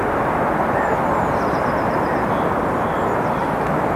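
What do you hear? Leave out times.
Steady outdoor city ambience: a continuous hum of distant traffic heard from a high vantage point.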